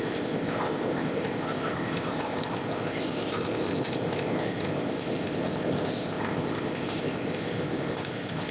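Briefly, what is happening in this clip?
Scattered small metal clicks and clinks as a hurricane lantern is handled and set into a steel wire lantern cage, over a steady low hum.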